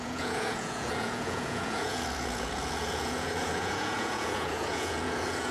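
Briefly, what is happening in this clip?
Tractor's diesel engine running hard under load on a steep dirt climb, with dark exhaust smoke pouring out.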